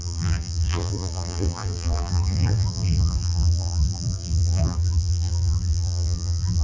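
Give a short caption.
Steady high-pitched chorus of insects throughout, over a low rumble, with scattered small splashes and knocks from a monkey swimming through floating water plants.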